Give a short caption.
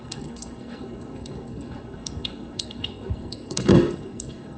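Hot oil crackling and spattering steadily in a pot of frying lumpia, with a low hum underneath. About four sharp knocks of utensils cut through it.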